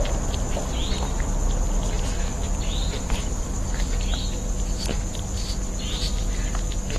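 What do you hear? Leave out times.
Kitten chewing and lapping at a pile of rice close to the microphone, heard as soft irregular clicks.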